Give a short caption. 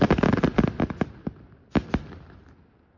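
Aerial firework shells bursting overhead.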